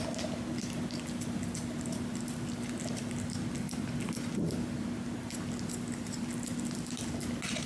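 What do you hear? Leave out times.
A cat chewing on pieces of a frozen Churu treat popsicle: faint, scattered crunchy clicks.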